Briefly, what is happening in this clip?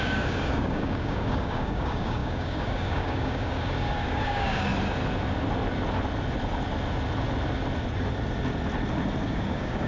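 Motorcycle riding at road speed: steady wind rush and rumble over the microphone with the engine running underneath.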